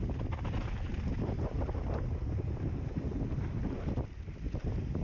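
Heavy wind buffeting the action camera's microphone during a fast mountain-bike descent, over a constant low rumble, with the tyres and bike clattering and rattling over the rough trail.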